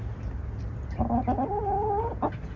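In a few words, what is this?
chicken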